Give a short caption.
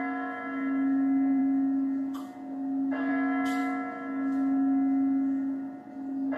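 Kremlin chimes striking midnight on New Year's Eve.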